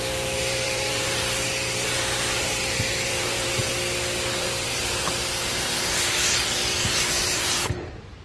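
Pressure washer jet spraying water onto a car's painted body panels: a steady hiss with a steady machine hum beneath it, both cutting off suddenly about seven and a half seconds in.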